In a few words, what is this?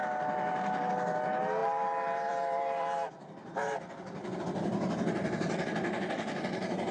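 steam locomotive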